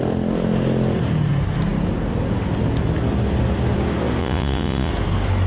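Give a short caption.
Road traffic: a steady low engine rumble.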